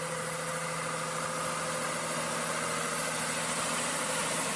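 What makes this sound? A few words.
truck engine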